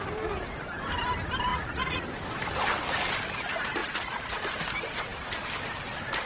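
A flock of Cape gannets calling with harsh, honking cries. From about two and a half seconds in, many rapid splashes join the calls as the birds plunge-dive into the sea.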